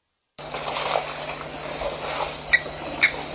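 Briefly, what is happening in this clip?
Waterhole ambience.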